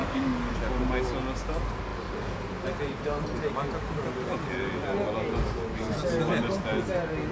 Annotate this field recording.
30.04.2009 22:45 break between concerts by gilles aubry, gill arno, michael northam, sidewalk, people talking